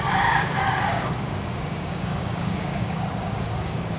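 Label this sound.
rooster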